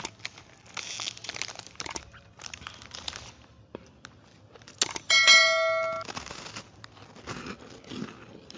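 Plastic foil wrapper of a chocolate wafer snack crinkling and tearing as it is opened. About five seconds in comes a loud bell-like ding lasting about a second, the loudest sound.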